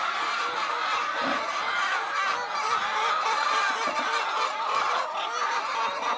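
A flock of hens clucking and calling all at once, a steady, dense chorus of overlapping calls.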